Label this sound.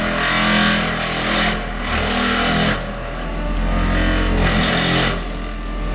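vibratory pile driver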